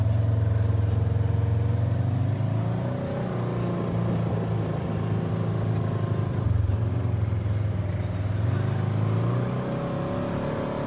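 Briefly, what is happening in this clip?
Side-by-side off-road vehicle's engine running under way on a dirt trail, its pitch rising and falling again and again with the throttle.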